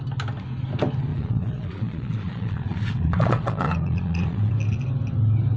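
Seat latch and fuel tank cap of a Keeway RKS 125 motorcycle being opened: a few metal clicks and scrapes, with a cluster of them about three and a half seconds in. A steady low hum runs underneath.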